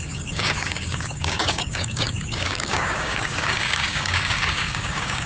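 Plastic cat-food packet crinkling, with a few sharp crackles between about a half and two and a half seconds in, then a steadier rustle from about two and a half seconds in as dry kibble is poured out of it.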